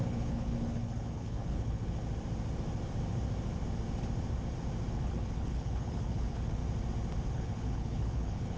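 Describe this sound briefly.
Piper PA-28's single piston engine and propeller droning steadily inside the cockpit, heard with the airflow around the cabin, as the plane descends toward the runway.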